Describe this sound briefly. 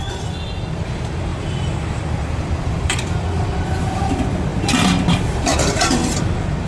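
Stainless-steel serving spoons, ladles and a steel lid clinking and knocking against steel pots while food is served.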